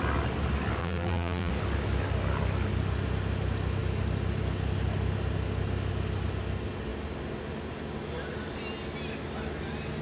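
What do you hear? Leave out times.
Crickets and other insects chirping steadily, with a continuous high buzz and rapid repeating ticks, over the low, steady hum of a biplane's engine idling on the runway.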